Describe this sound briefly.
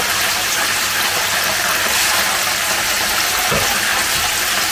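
Hot oil frying with a steady bubbling hiss. A few soft knocks of food and small dishes set down on a wooden worktop.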